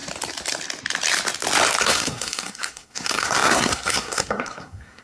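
Silver foil wrapper of a 2020 Panini Select football card pack being torn open and crinkled by hand, crackling loudest about one and a half seconds in and again about three and a half seconds in.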